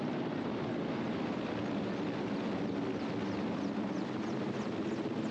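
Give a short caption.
Large helicopter flying low overhead.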